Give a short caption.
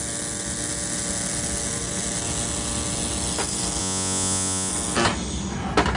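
Handheld fiber laser welder running on a steel plate.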